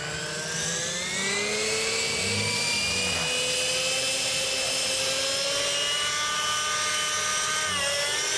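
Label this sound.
RC helicopter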